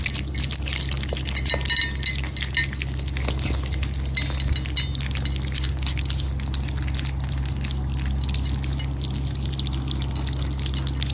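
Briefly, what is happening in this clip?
Puppies eating wet food together from a stainless steel bowl: wet lapping and smacking with small clinks against the bowl, over a steady low hum.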